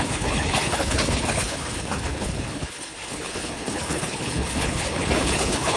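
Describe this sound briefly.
Moving passenger train: steady running noise, with the wheels clacking over rail joints.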